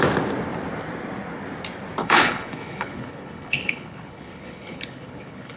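Scattered light clicks and taps of a small screwdriver and laptop cooling parts being handled on the bench, with one louder knock about two and a half seconds in, as the last screw comes out and the heat-pipe cooler assembly is worked loose.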